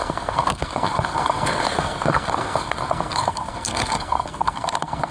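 Leafy brush rustling and scraping against the gear, with scattered irregular clicks and light knocks.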